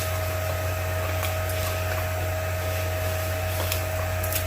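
Steady low electrical hum with a faint higher steady tone over it, and a few faint scattered clicks.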